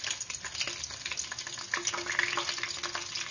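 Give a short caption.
Whole green chillies and dried red chillies frying in hot cooking oil in a pan: a steady sizzle full of fine crackles.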